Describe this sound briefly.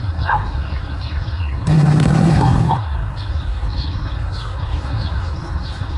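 Outdoor ambience: many small birds chirping over a steady low hum.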